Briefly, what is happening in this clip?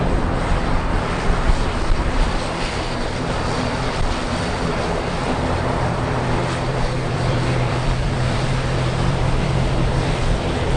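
Aircraft engines running with a steady drone of several held tones.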